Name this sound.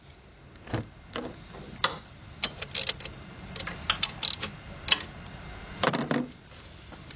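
power tool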